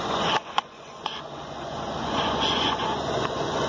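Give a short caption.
Volkswagen Gol engine idling with one spark plug lead disconnected, so one cylinder is misfiring.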